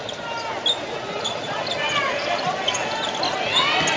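Basketball shoes squeaking on a hardwood court, several short rising and falling squeals, while a basketball is dribbled.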